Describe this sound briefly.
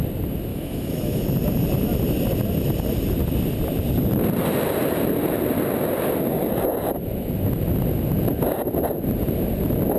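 Airflow buffeting the camera microphone in flight under a paraglider: a loud, steady low rumble of wind noise.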